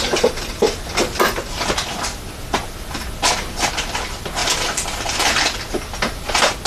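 Tools and a blue power tool being handled and packed away in a plastic tray: a sharp click at the start, a couple of knocks in the next second and a half, then light scattered clicks and rustling.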